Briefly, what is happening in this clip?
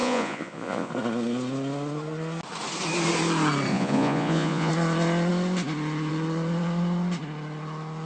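Rally car engines at full throttle passing close by, revving up and dropping in pitch with each gear change, loud.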